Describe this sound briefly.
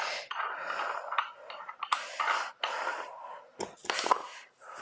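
Adjustable dumbbell being taken apart by hand: the spin-lock collar is unscrewed, and the weight plates scrape and clink on the threaded metal bar.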